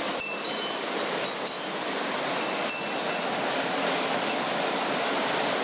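Mountain stream water rushing steadily over rocks, with a few brief high-pitched notes here and there.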